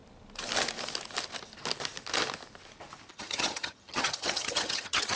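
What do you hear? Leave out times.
Plastic snack bags crinkling in several short spells as they are stood upright into clear plastic storage bins.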